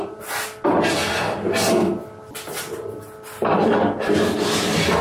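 Sanding block rubbed back and forth by hand along the top edge of a solid-wood dovetailed carcass: a run of scraping strokes that pauses for about a second and a half midway, then starts again.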